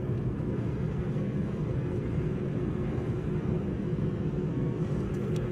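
Airliner cabin noise while taxiing: a steady low rumble of the jet engines and rolling airframe, with a faint constant hum.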